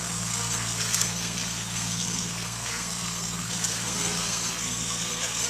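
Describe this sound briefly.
Italian honeybees buzzing at the hive entrance as foragers fly in and out, a steady low hum.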